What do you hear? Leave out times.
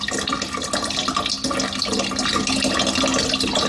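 Water running and splashing steadily through a copper replica of Ctesibius's water clock, fed from a lab tap by a hose, with a faint steady hum underneath.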